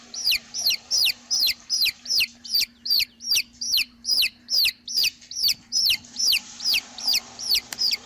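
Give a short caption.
Nestling birds begging for food.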